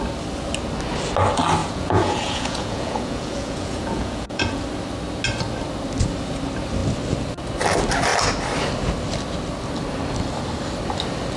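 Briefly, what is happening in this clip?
Chef's knife knocking on a wooden cutting board in scattered, irregular strokes as bell peppers are diced.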